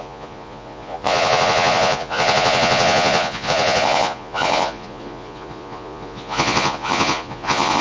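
AK-style airsoft rifle firing on full auto: a string of rapid-fire bursts starting about a second in, a short pause, then three short bursts near the end.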